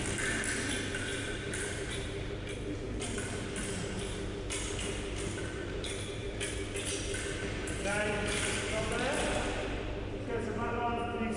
Radley, Abingdon, UK - Fencing ambience
The sounds of a fencing class in action, practising their moves as part of a beginners course in fencing for all ages. Large sports hall ambience with extractor fan and metallic fencing sounds..